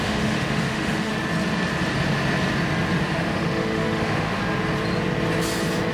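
Farm tractor's diesel engine running hard under load as it pulls a loaded trailer, a steady drone with black smoke showing the strain.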